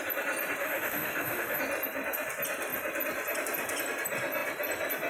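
Model train running along a wall-mounted track: a steady whir with rapid, regular ticking.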